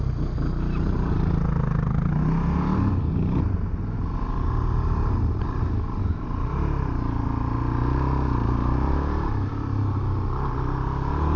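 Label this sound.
motorcycle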